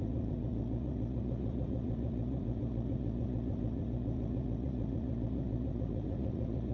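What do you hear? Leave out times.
2015 Mustang GT's 5.0-litre V8 through a Corsa Sport cat-back exhaust, idling steadily.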